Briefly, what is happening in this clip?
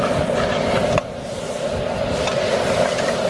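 Outdoor propane burner running with a steady rushing noise under a stainless pot while chicken frying in it is stirred with a metal spoon, with two sharp clinks of the spoon against the pot.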